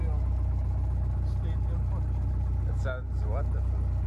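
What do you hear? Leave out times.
Single-engine light plane's piston engine and propeller heard from inside the cockpit, running steadily at low power.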